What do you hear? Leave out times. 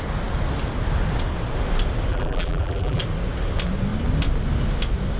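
Wind buffeting the microphone as a loud, steady rumble.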